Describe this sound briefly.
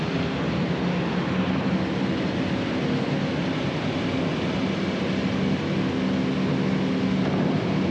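Diesel engines of Caterpillar hydraulic excavators running and working in an excavation pit, their pitch rising and falling with load, over a steady background rumble. A couple of short knocks stand out.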